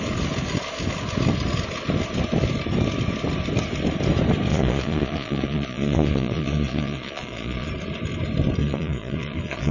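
Long 350 farm tractor engine running steadily while it drives a rotary tiller through garden soil.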